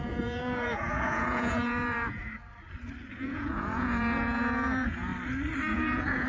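Several cattle mooing, calls overlapping one after another as the herd moves, with a brief lull about two and a half seconds in.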